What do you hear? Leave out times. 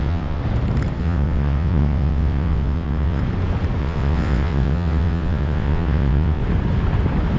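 Steady low wind rush buffeting the microphone of a 2022 Yamaha Zuma 125 scooter riding along a road, with the sound of the moving scooter under it.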